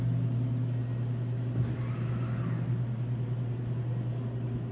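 Glass-front vending machine humming steadily as its delivery lift carries a glass Coca-Cola bottle down to the automatic pickup door. A loud knock comes right at the end.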